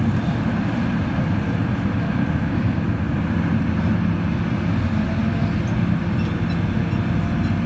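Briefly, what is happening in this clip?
Heavy machinery diesel engines running steadily, a continuous engine noise with a few held tones.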